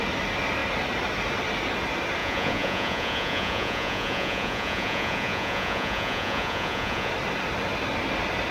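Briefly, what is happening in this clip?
Fully automatic crystal pendant machine running: a steady, even machine noise with a bright hiss and no distinct rhythm.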